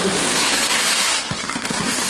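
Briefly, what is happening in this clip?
Meifeng 188-shot 'Black Mamba' fireworks cake firing shot after shot.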